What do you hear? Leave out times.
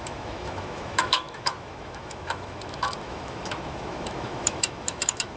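Scattered light metallic clicks and ticks, irregular.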